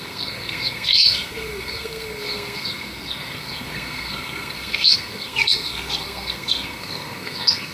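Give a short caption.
Small birds chirping steadily in the background.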